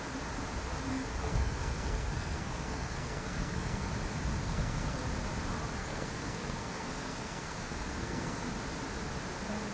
after a couple of hot days, it started to rain
The Hague, The Netherlands, 10 July 2010